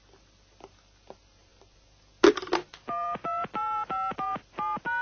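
Push-button telephone being dialed: a sharp click, then a quick run of about eight keypad beeps, each a short two-note tone.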